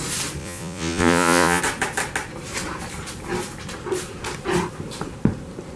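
Newfoundland dog breathing and snuffling close up in a run of short, irregular noisy strokes, loudest about half a second in. Two sharp clicks come near the end.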